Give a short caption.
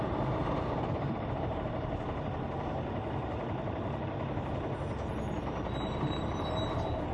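Inside the cabin of a 2004 Neoplan AN459 articulated bus, its Caterpillar C9 ACERT diesel engine running.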